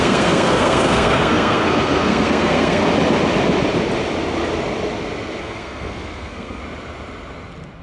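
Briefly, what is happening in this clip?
Steam locomotive D3 639 and its carriages rolling past on the rails.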